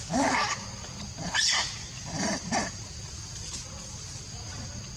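Baby monkey giving about four short calls that curve in pitch, in the first three seconds.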